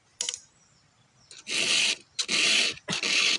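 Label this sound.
chainsaw file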